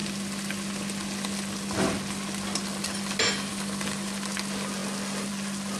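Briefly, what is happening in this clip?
Slotted wooden spatula stirring and scraping thick mashed potatoes in a nonstick pot, heard as short spells of knocks and scrapes against the pot with quieter stretches between them. A steady low hum runs underneath.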